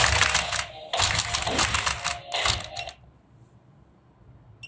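Toy boxing robots running on 6 V from a bench power supply: a dense plastic rattling clatter with a steady whine, which stops about three seconds in when the power is cut. A single short beep from the power supply's button follows near the end.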